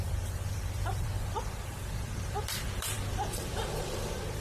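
Two sharp cracks about a third of a second apart, a little past the middle, over a steady low rumble.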